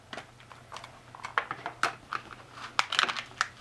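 Clear plastic clamshell package being pried open by hand: a run of sharp plastic clicks and crackles, sparse at first and coming thicker in the second half.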